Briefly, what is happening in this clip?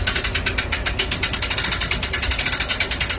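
Hand-cranked boat trailer winch being wound.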